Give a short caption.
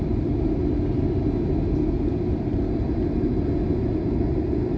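Airliner cabin noise: a steady deep rumble of engines and airflow.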